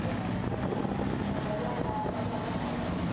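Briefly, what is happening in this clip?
Classic cars' engines running as they drive slowly past one after another, a steady engine drone, with one engine rising in pitch as it pulls away late on.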